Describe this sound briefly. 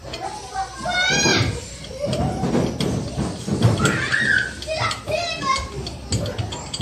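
Children's voices calling and playing in the background, with scattered sharp metallic clinks and knocks from hand work on a car's rear axle hub.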